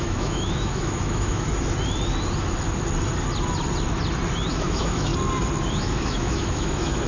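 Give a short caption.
Outdoor ambience of birds calling in short rising chirps and quick down-swept notes, over a steady high insect-like whine and a low hum of background noise.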